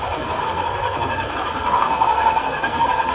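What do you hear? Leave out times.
O gauge model train of teak coaches running on garden-layout track, its wheels rumbling and clicking over the rail joints.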